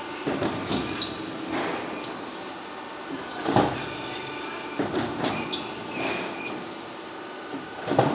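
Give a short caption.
Roof tile roll forming machine running with a steady hum.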